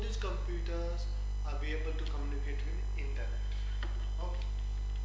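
Steady low electrical mains hum, the loudest thing throughout, from the recording's audio chain, with a thin steady high whine above it and a faint voice underneath.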